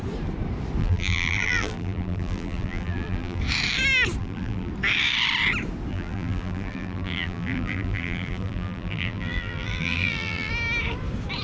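Stray cat meowing in a hoarse, raspy voice as it seeks affection, about five separate calls, with a longer wavering one about nine and a half seconds in.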